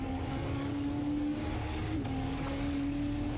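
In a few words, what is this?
car engine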